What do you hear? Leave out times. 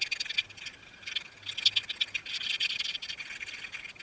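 Aerosol can of spray primer being shaken hard.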